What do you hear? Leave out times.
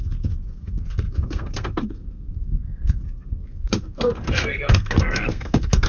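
Steady low rumble of wind and water around a small open boat.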